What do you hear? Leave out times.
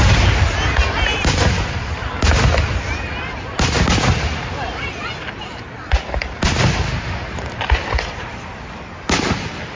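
Aerial fireworks shells bursting over and over: sharp bangs, many coming in quick clusters, each trailing off into a low rolling rumble.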